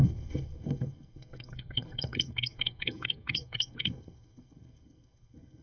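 Male barn owl entering its nest box: a brief loud scuffle of wings and feet at the start, then a quick series of short, high clicks, about five or six a second, that stops about four seconds in.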